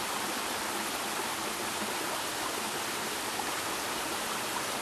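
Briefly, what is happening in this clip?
Steady rush of running water.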